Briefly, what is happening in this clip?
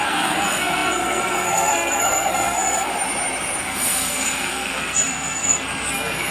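Heavy diesel trucks running at a steep hairpin bend, a steady traffic rumble.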